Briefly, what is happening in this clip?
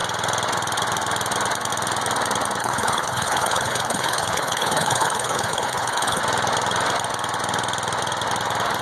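Snapper 824 two-stage snowthrower's small gasoline engine running steadily.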